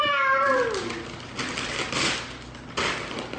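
Wrapping paper being torn off a present in a few rips. At the start, a long whine-like cry slides down in pitch over about a second; it is the loudest sound.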